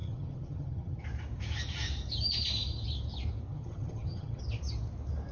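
Blue jay calling: one harsh, rasping call about a second in, lasting around two seconds, followed by a few short, faint chirps, over a steady low background rumble.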